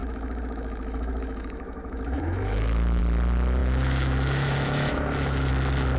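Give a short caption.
Italika TC250 motorcycle engine idling.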